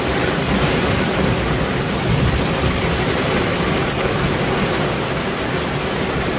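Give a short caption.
Steady rain falling on a window pane.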